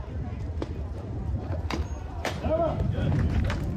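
A pitched baseball smacking into a catcher's mitt with one sharp pop about two and a half seconds in, under distant voices calling from the bench and stands, followed by a short call.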